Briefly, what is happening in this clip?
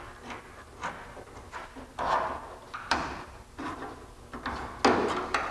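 Metal Mustang drip rail molding being pried up with a tape-wrapped church key and peeled off the roof's drip rail: irregular scrapes and clicks as it works free, with several louder scrapes spread through.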